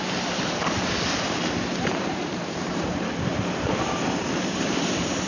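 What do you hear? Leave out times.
Steady rushing noise of a moving chairlift ride, with wind on the microphone, a low steady hum and a few sharp clicks from the lift.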